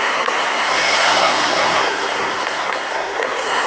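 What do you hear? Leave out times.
Sea surf washing steadily against the beach and sea wall.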